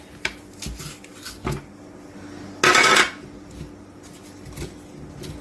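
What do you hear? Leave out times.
Apples being cut on a wooden cutting board.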